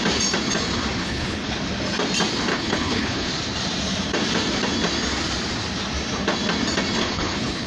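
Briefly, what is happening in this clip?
Freight train of tank cars rolling past: a steady rumble of wheels on rail with continual clickety-clack as the wheels cross the rail joints.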